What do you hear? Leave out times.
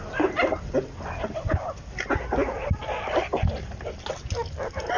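Fayoumi chickens clucking and calling in short notes throughout.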